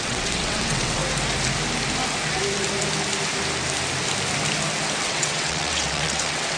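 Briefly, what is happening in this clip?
Heavy downpour falling on a flooded street, a steady hiss of rain throughout.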